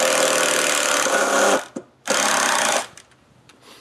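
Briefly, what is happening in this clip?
Cordless driver running screws in a wooden 2x4 brace.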